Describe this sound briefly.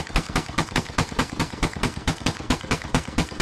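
A rifle firing.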